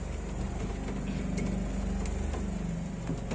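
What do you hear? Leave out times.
A boat's engine running steadily.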